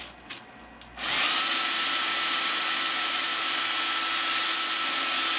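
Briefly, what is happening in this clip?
Power drill spinning a 3D-printed plastic planetary gear bearing to break it in.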